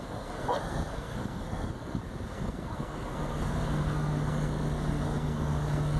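Steady rushing of wind and churning ferry propeller wash, with a short cry about half a second in and a steady low hum setting in about halfway through.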